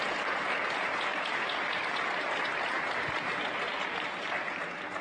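Audience applauding, dying down toward the end.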